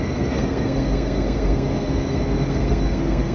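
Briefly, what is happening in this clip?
Rubber profile extrusion and microwave vulcanization production line running: a steady machinery drone with a thin, constant high whine.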